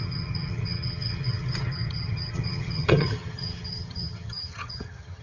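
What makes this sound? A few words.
cricket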